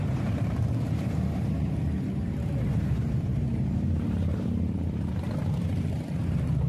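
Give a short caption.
A group of big cruiser motorcycles riding past one after another, their engines a steady low drone.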